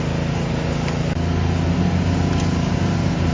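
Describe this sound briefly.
A steady low mechanical hum, with several sharp clicks of metal tools against the belt and pulley.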